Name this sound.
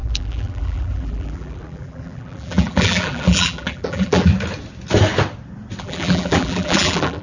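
clatter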